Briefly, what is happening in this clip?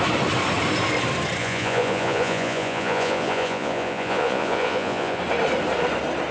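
A diesel-locomotive-hauled KAI passenger train running through a small station at speed without stopping. The locomotive's engine drone grows as it approaches.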